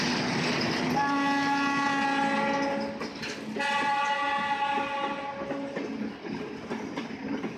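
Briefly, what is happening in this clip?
ALCO RSD-16 diesel locomotive approaching, its engine growing steadily louder.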